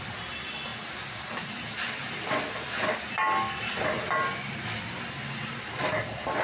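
Shredded chicken and vegetables sizzling in a hot metal kadhai, a steady hiss. From about one and a half seconds in, a wooden spatula stirs and scrapes against the pan in short, irregular strokes.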